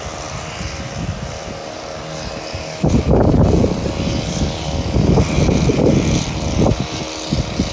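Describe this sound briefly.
Low wind rumble on the microphone under the faint steady hum of a distant engine.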